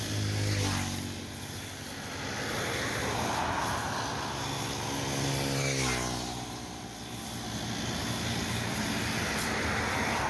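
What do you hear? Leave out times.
Honda GX35 four-stroke brush cutter running as it cuts roadside grass, its note swelling and easing with each sweep.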